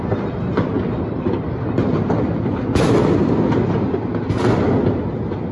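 Firecrackers and fireworks going off around a neighbourhood: a continuous rumbling crackle with separate sharp bangs every second or so, the loudest about two and a half seconds in.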